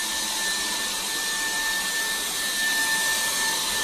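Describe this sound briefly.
Electric disinfectant fogger running steadily: a constant blower hiss with a steady high-pitched motor whine.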